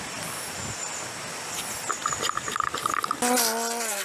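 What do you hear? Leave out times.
Handheld angle grinder cutting into a wooden log.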